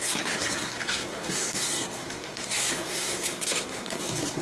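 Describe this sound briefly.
Bone folder rubbed along the score lines of scored paper to crease the folds: faint, irregular scraping with small taps and paper rustling.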